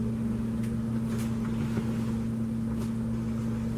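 Steady low machine hum from a background appliance or motor, with a few faint light ticks.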